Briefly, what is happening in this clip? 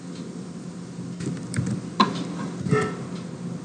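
A handful of separate computer keyboard keystrokes and clicks, spaced out over a faint steady room hum.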